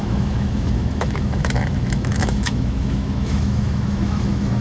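Steady low hum of a store's refrigerated meat case and ventilation, with a run of sharp clicks and crinkles about one to three seconds in as a plastic-wrapped tray of pork loin chops is lifted out.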